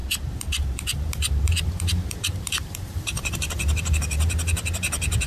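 Buck 110 folding knife's blade shaving and scraping a stick of fatwood into tinder: a few separate scratchy strokes, then a fast, even run of scrapes in the second half.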